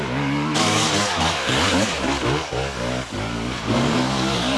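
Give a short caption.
Enduro dirt-bike engines revving up and down again and again, blipping and holding the throttle as the riders claw up a steep, loose forest climb.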